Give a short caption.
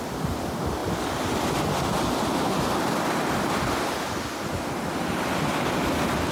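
Ocean surf washing onto a beach.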